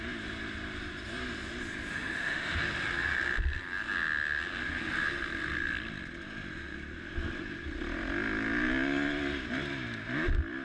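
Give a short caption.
KTM 350 SX-F four-stroke single-cylinder motocross engine, revved hard and rising and falling in pitch over and over as the bike races around the track.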